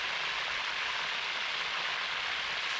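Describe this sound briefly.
Razor clams deep-frying in a pan of hot oil, giving a loud, steady sizzle with crackling throughout.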